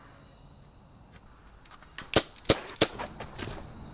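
Three gunshots in quick succession, about a third of a second apart.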